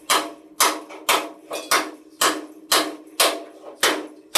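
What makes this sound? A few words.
hammer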